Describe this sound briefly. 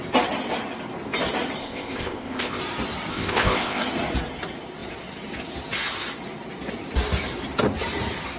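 Automatic plastic-bottle blow moulding machine running through its cycles.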